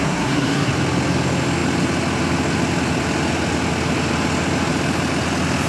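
Engines of two heavy forklifts running steadily as they carry a lathe of about 45,000 pounds between them.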